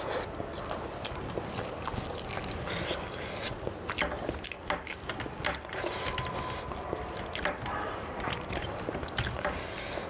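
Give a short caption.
Fingers mixing rice with wet curry on a stainless steel plate: wet squishing with many irregular sharp clicks of fingers against the metal.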